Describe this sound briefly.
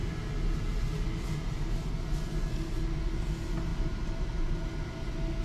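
Steady low rumble and hum of restaurant machinery, such as refrigeration or ventilation, holding several steady tones.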